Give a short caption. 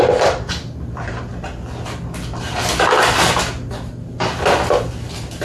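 Cardboard puzzle boxes being opened and handled, with a plastic bag of puzzle pieces rustling: a few short crinkling bursts and taps.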